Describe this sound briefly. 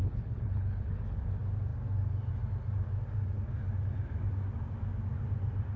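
GE ES44DC diesel locomotive approaching, its low engine rumble growing gradually louder.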